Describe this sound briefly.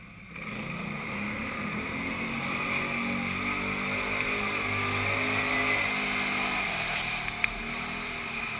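ATV (quad) engine running while under way.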